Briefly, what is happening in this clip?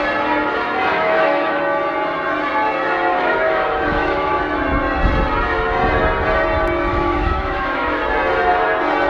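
Church tower bells ringing a continuous peal, many bells struck one after another in a repeating stepped sequence, in the manner of change ringing.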